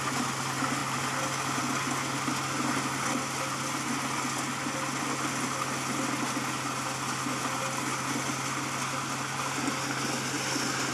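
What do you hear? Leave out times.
Engine-driven corn sheller with a double suction blower running steadily under load as ears of corn are fed through it, its engine droning at an even pitch over a constant rushing noise.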